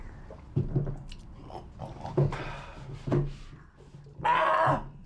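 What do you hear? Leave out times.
Mouth sounds of people sucking and chewing lime wedges right after a tequila shot, with small grunts and murmurs.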